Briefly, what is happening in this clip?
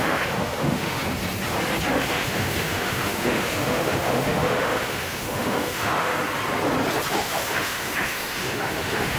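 High-pressure washer jet spraying water onto the mud-caked steel chassis and wheel arch of a small Isuzu dump truck: a steady rush of spray and splatter on metal, dipping and swelling as the jet moves.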